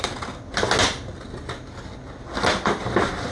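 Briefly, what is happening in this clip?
A paper cutting template being cut out: an irregular run of sharp snips and paper rustles, with brief quieter gaps.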